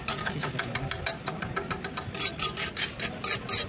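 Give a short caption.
Rapid, irregular metal-on-metal tapping.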